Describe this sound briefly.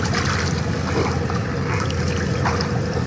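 Water splashing and trickling as a wet fishing net is hauled in over the side of a wooden boat, with small scattered clicks over a steady low rumble.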